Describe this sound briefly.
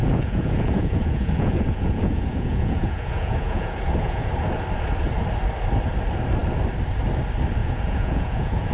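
Steady rush of wind over the camera microphone with a low rumble, as heard riding a road bike at speed.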